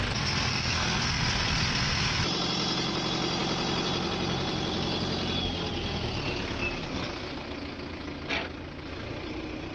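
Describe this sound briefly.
Mahindra Yuvo tractor's diesel engine running: loud while driving.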